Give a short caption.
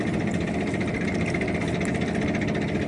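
An engine running steadily at one even pitch, with a few faint clicks over it.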